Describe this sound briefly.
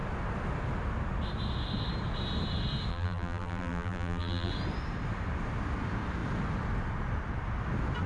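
Steady road and wind noise from a moving vehicle driving through traffic, a heavy low rumble throughout.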